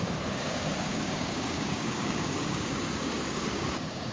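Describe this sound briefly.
Mountain stream rushing and splashing down small cascades between boulders, a steady loud rush of water.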